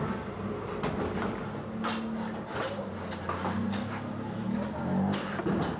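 Sharp knocks of a large knife chopping into coconuts, struck unevenly about once a second, over a steady low background din.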